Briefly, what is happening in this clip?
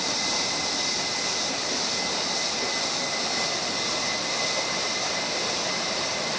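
Rapids on a rainforest river in flood, bank to bank after heavy rain: brown floodwater rushing and churning in a steady, loud rush.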